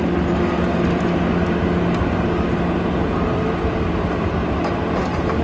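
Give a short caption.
John Deere forwarder's diesel engine and hydraulics running steadily under load while its crane works logs, with a few sharp knocks.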